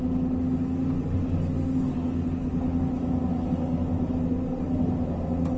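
Hyundai R220 excavator's diesel engine running steadily with a constant hum, while the hydraulics work the bucket.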